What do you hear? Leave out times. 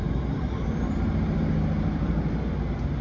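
Interior of a Class 150 Sprinter diesel multiple unit.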